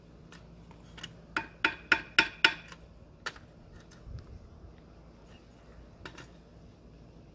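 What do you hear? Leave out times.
A mason's trowel tapping a freshly laid concrete block down into its mortar bed to bring it level: a quick run of about nine ringing metallic taps, a scrape.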